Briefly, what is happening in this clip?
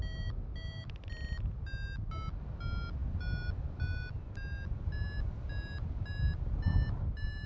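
Paragliding variometer (XCtracer Mini IV) beeping a steady train of short tones.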